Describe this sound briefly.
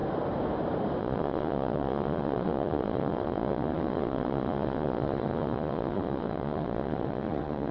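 RO-RO freight train of flat wagons loaded with lorries rolling across a railway bridge.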